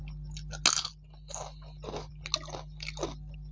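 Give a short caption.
A person chewing a mouthful of rice and vegetables eaten by hand, with many small wet mouth clicks and smacks.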